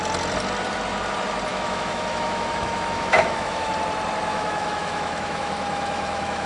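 A 1994 Daewoo 5,000 lb forklift's freshly rebuilt Hercules 2.7-litre LP-gas engine running under hydraulic load while the three-stage mast lifts, with a steady whine that slowly drops a little in pitch. A single sharp clack sounds about three and a half seconds in.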